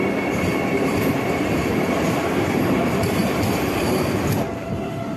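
Vande Bharat electric train set rolling along a station platform, a loud rumble of wheels and coaches with some wheel squeal. The noise falls away about four and a half seconds in as the last coach passes.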